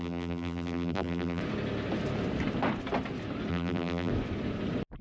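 Catamaran engines idling steadily in neutral, with two sharp knocks about a second and about three seconds in. The sound cuts off suddenly near the end.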